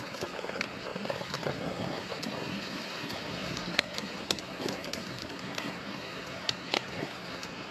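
Steady rain falling, with several single sharp ticks scattered through it.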